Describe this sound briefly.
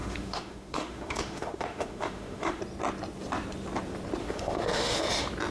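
Close-up chewing and slurping of black bean sauce noodles by two people eating.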